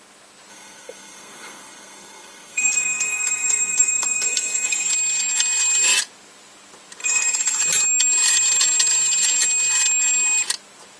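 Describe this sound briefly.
Multimeter continuity beeper.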